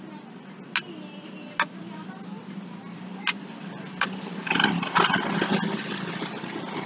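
Four sharp single clicks of a computer mouse, in two pairs, over a steady low hum.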